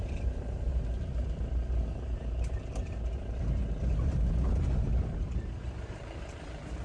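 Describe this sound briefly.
SUV engine and road noise heard from inside the cabin while driving.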